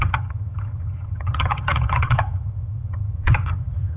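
Typing on a computer keyboard as a word is typed out: quick keystrokes in short bursts, with a couple of sharper, louder key presses near the end.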